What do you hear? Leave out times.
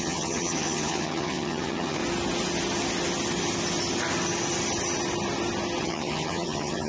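Medical bed sheet making machine running steadily.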